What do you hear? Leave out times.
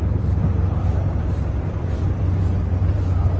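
City street traffic: a steady low rumble of vehicle engines.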